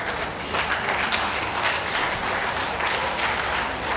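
Ringside audience applauding, a dense patter of many hands clapping that breaks out suddenly and keeps going.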